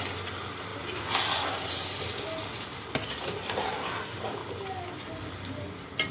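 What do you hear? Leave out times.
Metal spoon stirring diced vegetables in a metal kadai, the vegetables sizzling in the hot oil and masala, with scraping swishes and a couple of sharp clinks of the spoon against the pan.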